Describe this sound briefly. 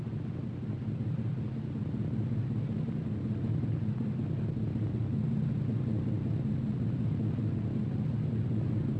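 Zeppelin airship engines droning, a low steady rumble.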